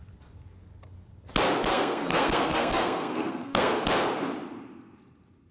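Walther PDP pistol firing a quick string of about six shots, then two more after a short pause, each shot ringing on in the reverberation of an indoor range.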